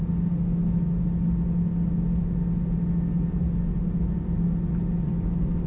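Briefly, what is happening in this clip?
Steady drone inside an Airbus A320's cabin as it taxis, the jet engines at low taxi power: a strong low hum with a thin steady whine above it.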